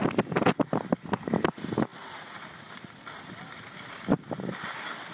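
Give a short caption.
Skis scraping and crunching over packed snow during a downhill run, with wind rushing on the microphone.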